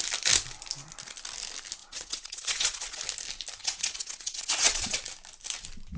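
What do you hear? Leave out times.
A trading card pack's plastic wrapper being torn open and crinkled as the cards are handled.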